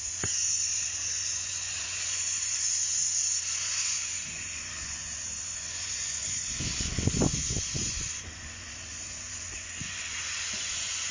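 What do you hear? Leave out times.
Steam hissing from a Hudswell Clarke 0-6-0 saddle tank locomotive's open cylinder drain cocks as it moves off slowly. The hiss swells and fades.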